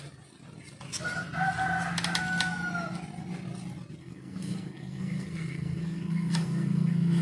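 A rooster crows once in the background, one long call of about two seconds starting about half a second in. Under it runs a low steady hum that grows louder toward the end, with a few light clicks from handling at the bench.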